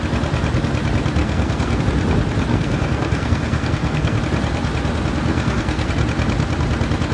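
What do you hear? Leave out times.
Old farm tractor engine running steadily under load, its exhaust giving a rapid, even popping.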